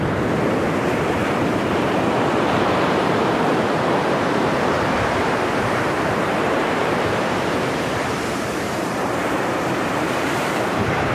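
Small waves washing in over shallow water on a sandy beach: a steady rush of surf.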